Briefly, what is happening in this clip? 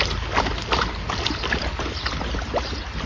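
Akbaş dogs wading through a shallow stream: water sloshing and splashing around their legs in many small, irregular splashes, over a low steady rumble.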